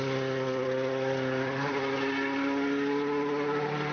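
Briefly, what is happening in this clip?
Rally car engines running hard, a pitched drone held at a nearly steady note with brief dips and rises in pitch.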